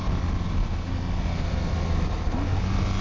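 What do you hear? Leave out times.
BMW GS adventure motorcycle's engine running under way.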